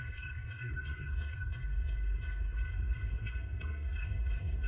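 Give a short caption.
Diesel freight locomotive's air horn sounding over the steady low rumble of the train.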